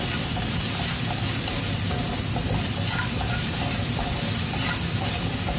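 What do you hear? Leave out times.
Chopped onion sizzling in hot oil in a non-stick frying pan, with a steady hiss, while being stirred with wooden chopsticks that give light scattered taps and scrapes against the pan.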